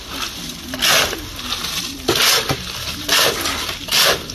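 Shovels scraping and scooping through a heap of wet concrete mix, a gritty stroke about once a second, with one sharp clink a little past halfway.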